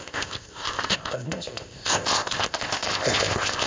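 Foil-lined paper wrapper of a Fue Ramune candy pack being torn open and crinkled by hand, crackling most densely in the second half.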